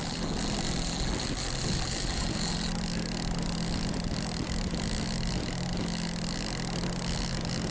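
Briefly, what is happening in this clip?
Boat motor running steadily, with wind noise on the microphone.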